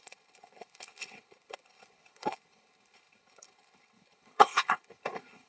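A boy coughing in a short burst of several coughs about four and a half seconds in, set off by a mouthful of foul-flavoured jelly beans. Before that there are only faint mouth noises and one short noise about a second in.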